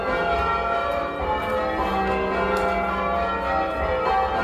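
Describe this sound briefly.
A 1954 Gillett and Johnston ring of eight church bells in full-circle change ringing, the strikes following one another in a steady, unbroken rhythm, each bell's tone ringing on under the next.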